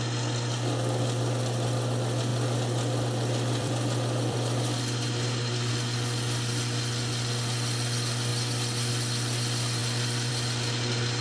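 South Bend metal lathe running with a steady hum while taking a turning cut, with stringy chips coming off the workpiece. The cutting noise is rougher for a few seconds near the start, and the lathe shuts off near the end.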